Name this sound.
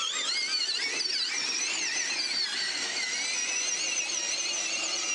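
toy ride-on motor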